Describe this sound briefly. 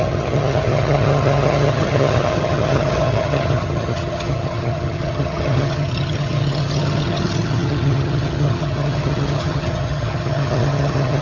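A motor vehicle engine running steadily: a constant low drone with a mid-pitched hum above it.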